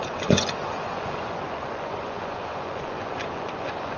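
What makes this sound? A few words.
click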